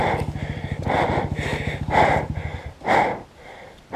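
A rider panting hard, loud gasping breaths about once a second, out of breath. Under the breaths a single-cylinder dirt bike engine idles steadily until it stops about three seconds in.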